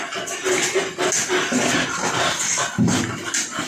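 Grated vegan cheese being slid from a plate into a frying pan: soft rustling with faint short tones in the first half and a dull thump about three seconds in.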